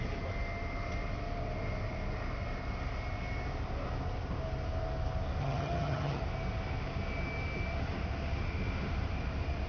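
Bombardier/Alstom ET 422 S-Bahn electric multiple unit running, heard from inside the passenger car: a heavy low rumble from the running gear with a faint steady whine from the electric traction equipment. The pitch of the whine shifts and climbs slightly about halfway through.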